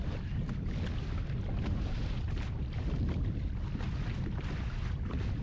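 Storm wind buffeting the microphone in a loud, steady low rumble, over the hiss and slap of rough ocean water around a kayak.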